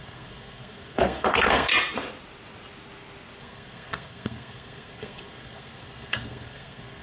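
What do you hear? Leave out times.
Metal measuring tools and a steel rule being handled on a wooden workbench.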